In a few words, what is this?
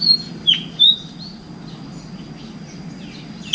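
baby bird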